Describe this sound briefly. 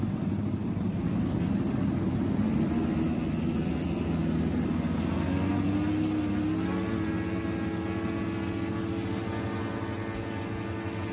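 Several 42cc gasoline engines on a giant RC B-17 model running on the ground with their propellers turning. They run steadily.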